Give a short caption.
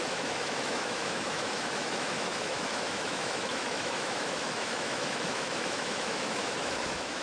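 Fast creek water rushing steadily over rocks and rapids.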